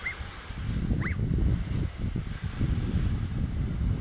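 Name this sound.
wind and surf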